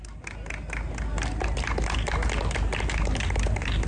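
Audience applauding: clapping starts faintly and builds over the first second or two into steady, dense applause.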